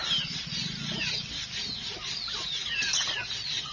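Chickens and chicks peeping and clucking: many short, high chirps falling in pitch, overlapping throughout.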